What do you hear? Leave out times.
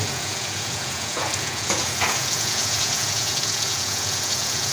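Chopped onions, tomatoes and green chillies frying in oil in a kadhai, a steady sizzle. A few knocks and clicks of utensils against the pan break through it.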